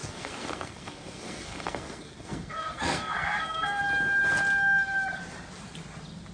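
A rooster crowing once, starting about two and a half seconds in and ending in a long held note.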